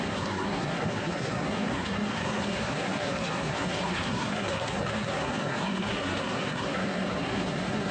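Water poured over wet mushroom pulp in a stainless mesh strainer, trickling and draining through into the bowl beneath, over a steady low hum.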